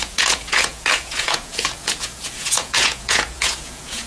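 A deck of tarot cards being shuffled by hand in an overhand shuffle: a run of quick, irregular papery slaps and riffles of card stock, several a second, with a short lull around the middle.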